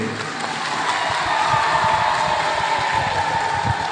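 An audience applauding a speaker at the close of his talk. The clapping builds up about half a second in and then holds steady.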